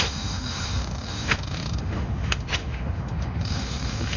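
Ratchet of a fishing reel's free-spool clicker rattling fast as a fish takes line on a bite, thinning out about two seconds in to a few separate clicks and knocks.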